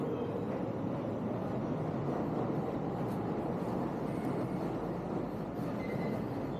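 Skateboard wheels rolling steadily over smooth stone paving, a continuous rumble with a few faint ticks over the joints in the floor.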